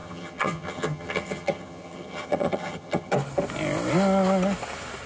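Handling of a wooden alphorn section with metal ends as it is slid into a padded cloth bag: a few sharp knocks, then fabric rubbing along the tube near the end, with a short hum-like tone over it.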